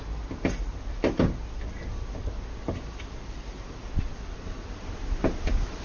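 Scattered sharp clicks and knocks of hands working wiring and parts into an outdoor electrical outlet box, the loudest a close pair about a second in. Wind rumbles on the microphone underneath.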